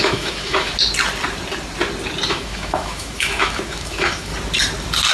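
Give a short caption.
A person chewing and biting food close to the microphone, including crunchy raw red bell pepper: faint, irregular soft crunches and mouth clicks.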